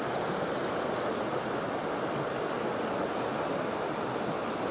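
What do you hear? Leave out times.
Creek water rushing steadily over a rocky stretch of fast current close by.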